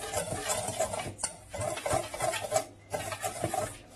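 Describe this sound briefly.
Wire whisk working dry ingredients in a stainless steel bowl, its wires scraping and clinking against the metal.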